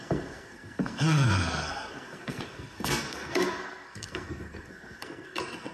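A glass patio door being opened: a few clicks and knocks from its handle and latch. A person's short falling sigh about one and a half seconds in.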